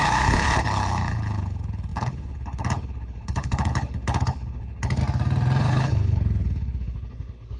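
Royal Enfield Bullet 350 single-cylinder engine running and revved in blips, with two loud swells, one near the start and one about five seconds in, and several sharp pops between them. The engine is being run to blow out water that got into the silencer during a wash.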